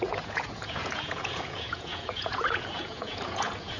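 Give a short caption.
Ducklings paddling and dabbling in a shallow plastic basin of water: irregular small splashes and drips throughout.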